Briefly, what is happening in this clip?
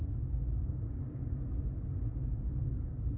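Steady low rumble of engine and road noise heard inside the cabin of a moving car.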